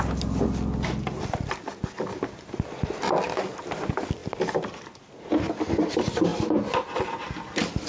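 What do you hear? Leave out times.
Clatter and knocks of cordless drills, drivers, battery chargers and their cables being lifted out of a wooden storage shelf and set down.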